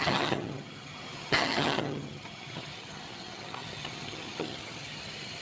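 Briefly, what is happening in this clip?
Pneumatic cable insulation cutting machine cycling: about a dozen short bursts of air hiss at irregular intervals over a steady workshop background noise.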